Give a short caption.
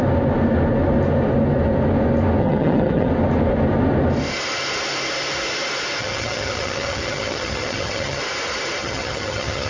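Fighter jet engine noise heard from the cockpit: a loud, steady low rumble with a hum.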